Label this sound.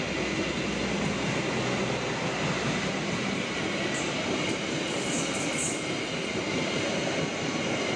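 passenger train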